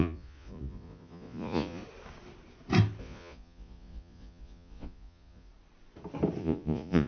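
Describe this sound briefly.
Screws being driven by hand with a screwdriver through metal shelf brackets and a cabinet hinge into OSB and wood: three bursts of quick, even clicking turns, with a few single knocks between them.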